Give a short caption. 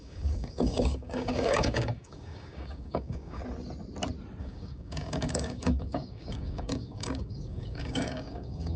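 Steel chainsaw chain rattling and clinking as it is handled and worked around a guide bar, a clattering of metal links.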